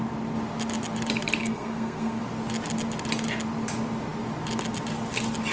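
Metal fork tines pressed along the edges of puff pastry on a wooden cutting board, crimping them shut: short runs of light clicks and scrapes, four or so clusters, over a steady low hum.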